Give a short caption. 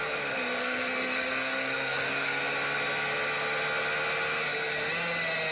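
Onboard sound of a MiniGP racing minibike's engine running hard, its pitch dipping briefly and climbing again several times through the lap.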